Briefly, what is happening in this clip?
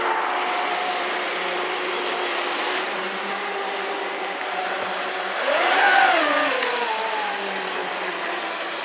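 Radio-controlled speedboat's motor running steadily across the water, with three louder throttle bursts whose pitch rises and falls.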